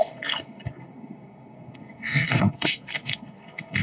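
Trading cards and a foil card-pack wrapper being handled: a short crinkly rustle about two seconds in, with a few sharp clicks.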